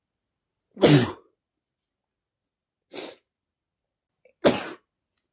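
A man with a cold sneezing three times: a loud, sharp sneeze about half a second in, a softer one in the middle, and another loud one near the end.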